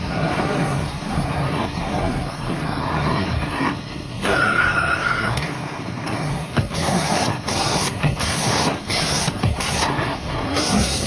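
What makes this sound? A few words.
carpet cleaner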